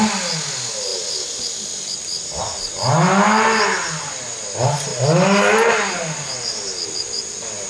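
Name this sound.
animal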